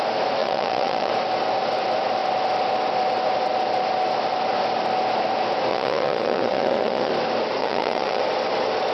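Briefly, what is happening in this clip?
Froth flotation cells running, their motor-driven impellers agitating the slurry: a loud, steady machine drone with a constant whine whose pitch shifts slightly as the camera moves between cells.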